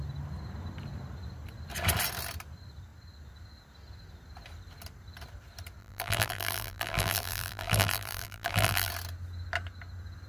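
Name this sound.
recoil starter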